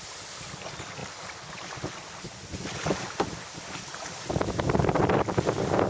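Gusty wind buffeting the microphone, with scattered crackles. About four and a half seconds in, the buffeting gets much louder and fuller.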